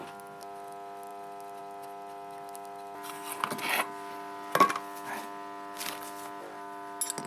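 A steady electrical hum with several short knocks and scrapes over it. The loudest is a sharp knock about four and a half seconds in, as a metal rod is worked against a freshly cast aluminium lump and its mould.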